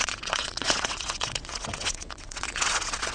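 Crinkling plastic wrapper of a snack pack of crackers being handled and torn open, a run of irregular crackles throughout.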